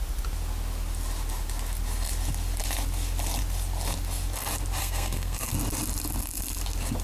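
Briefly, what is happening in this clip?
Flaky baked puff pastry crust crackling and crunching as a flat metal server cuts through it and lifts out a slice: many irregular sharp crackles.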